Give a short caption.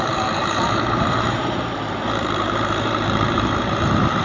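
Farm tractor's diesel engine running steadily under load as it tills a wet field.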